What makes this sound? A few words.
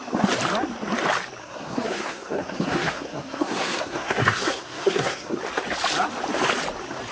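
wading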